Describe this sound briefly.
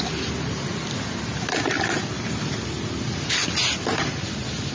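Mud-covered plastic toy vehicles being handled on a concrete floor: several light knocks and scrapes at irregular intervals over a steady background hiss.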